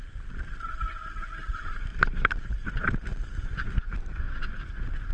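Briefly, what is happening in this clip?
Wind buffeting the camera microphone over the rattle and clatter of an Orange 5 full-suspension mountain bike running fast down a rocky dirt trail, with frequent sharp knocks as the wheels hit stones and ruts.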